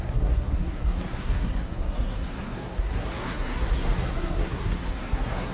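Wind buffeting the microphone over a boat engine's steady low hum and rushing water, with a short higher hum a little past the middle.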